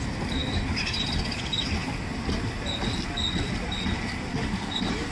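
Indian Railways passenger coaches rolling past at speed, their wheels clacking over the rail joints with a steady rumble underneath. The knocks grow sharper toward the end, and short high wheel squeals come through now and then.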